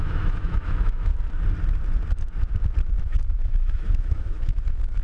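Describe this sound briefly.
Downhill mountain bike rolling over a rocky dirt trail: steady wind buffeting on the action camera's microphone, with the clatter and rattle of the bike bouncing over stones and bumps.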